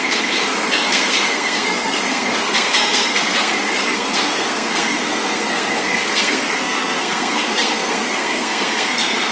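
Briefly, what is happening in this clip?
Steady train running noise, thin and hissy with no deep bass, with faint clicks now and then.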